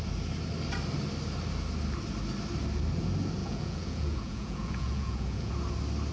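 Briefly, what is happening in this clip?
A 2014 Camaro SS's 6.2-litre L99 V8, breathing through long-tube headers, high-flow cats, an X-pipe and an axle-back exhaust, running at low revs with a deep, steady exhaust note as the car creeps along at low speed.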